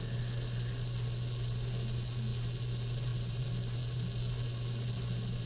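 Steady low electrical hum with a faint hiss under it, unchanging throughout, with no other sounds.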